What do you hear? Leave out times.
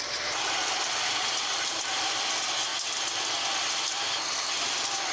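Industrial waste shearer-shredder system running loud and steady.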